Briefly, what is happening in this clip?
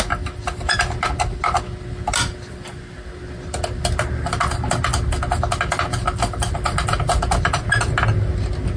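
Screws being tightened with a screwdriver to fasten a clock to its base: faint, quick clicks in irregular bursts.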